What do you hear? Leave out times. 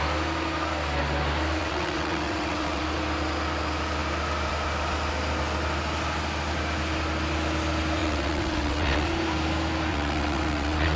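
Case IH Quadtrac 600 tracked tractor's diesel engine running steadily under load while pulling a nine-furrow mounted plough through stubble, its pitch wavering slightly.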